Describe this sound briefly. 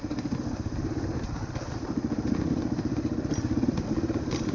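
Single-cylinder dirt bike engine pulling at low speed over rough trail.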